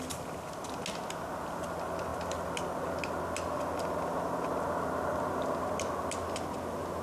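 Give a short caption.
Pileated woodpecker pecking and prying at tree bark.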